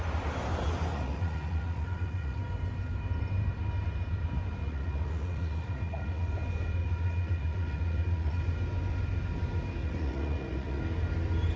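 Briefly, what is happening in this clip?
Freight train cars rolling past.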